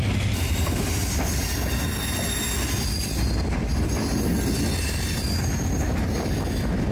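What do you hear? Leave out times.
Passenger train heard from aboard a moving carriage.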